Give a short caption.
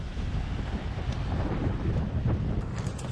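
Wind buffeting the microphone with a steady low rumble throughout.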